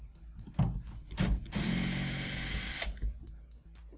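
Cordless electric screwdriver running for about a second, backing out a screw that holds a DLP TV's optical block. A couple of sharp clicks come before it starts.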